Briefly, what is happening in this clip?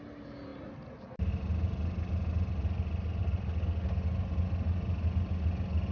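Drag-racing Camaro's engine idling at the starting line.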